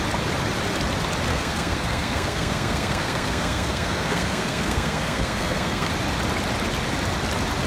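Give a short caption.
Large waterfall: a steady, unbroken rush of falling water.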